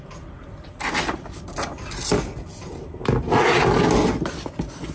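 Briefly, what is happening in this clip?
Plastic model-kit parts being snipped from the sprue with side cutters and handled on a cutting mat: scattered clicks and light plastic rattles.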